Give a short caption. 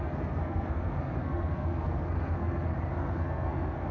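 Steady drone inside an airliner cabin in flight: engine and airflow noise with a strong low hum.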